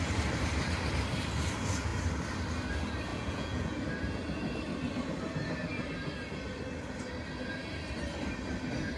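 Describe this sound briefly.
CSX freight train's cars rolling past: a steady rumble of steel wheels on rail.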